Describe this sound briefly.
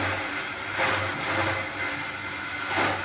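Electric onion grinder running, a low motor hum with a grinding rasp.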